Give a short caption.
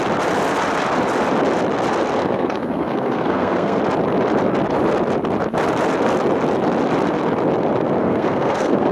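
Steady wind noise buffeting the microphone aboard a moving ferry, over the boat's rushing engine and water noise.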